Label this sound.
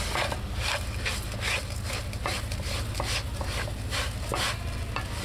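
stirring spatula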